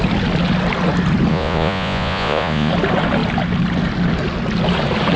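Small waves lapping and sloshing in shallow water over a sand flat, over a steady low hum.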